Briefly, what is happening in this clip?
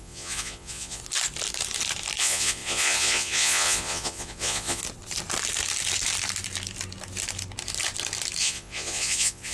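Foil wrappers of Panini NBA Hoops basketball card packs crinkling and tearing as they are ripped open by hand, in an irregular run of crackles and short rips.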